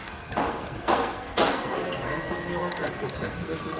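A BMX starting gate dropping for a race start: a few sharp bangs in quick succession about a second in as the gate falls and the riders launch, over the voices of people around the track.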